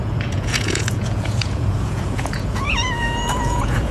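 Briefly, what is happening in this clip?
Dry cat kibble rattles and clicks as it is tipped from a plastic cup onto concrete.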